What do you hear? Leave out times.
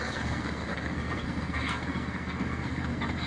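Road traffic.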